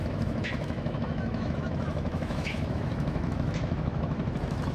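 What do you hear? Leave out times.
Busy river ambience.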